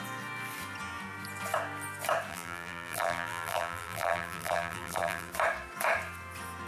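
Chef's knife slicing a red chili pepper on a bamboo cutting board: about a dozen crisp strikes of the blade on the board, roughly two a second, starting about one and a half seconds in.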